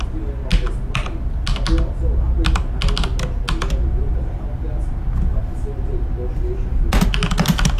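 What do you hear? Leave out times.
Typing on a computer keyboard: two runs of rapid key clicks.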